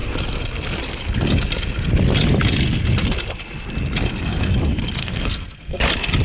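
2014 Giant Glory downhill mountain bike running fast down a dirt trail: tyres on dirt and loose stones, the bike clattering over bumps, and wind noise on the camera microphone. There is a brief lull just before a sharp, loud clatter near the end.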